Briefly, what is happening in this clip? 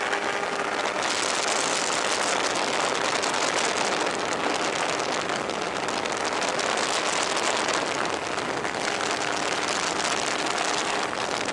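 Fox V4 ultralight's engine and propeller droning steadily in flight, with wind rushing over the microphone in strong gusts that come and go.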